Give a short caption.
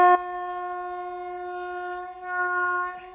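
A train horn sounding one long blast.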